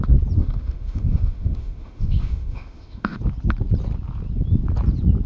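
Footsteps of someone walking with a handheld camera, a string of irregular knocks over a fluctuating low rumble of wind on the microphone, with a few short high chirps.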